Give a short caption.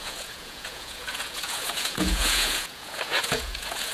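Wooden poles thudding down onto dry leaf litter, with footsteps crunching through the leaves.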